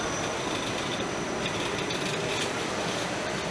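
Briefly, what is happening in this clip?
Vienna U-Bahn metro train moving close by.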